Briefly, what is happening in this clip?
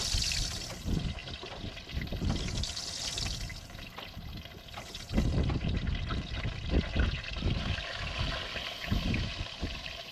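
Fish frying in hot oil in a wok over a wood fire.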